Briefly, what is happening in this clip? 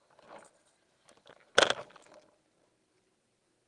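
Paintball marker firing.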